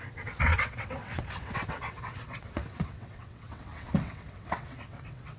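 Dog panting and making small mouth and breathing noises while nibbling at another dog, with scattered soft clicks and a low thump about half a second in.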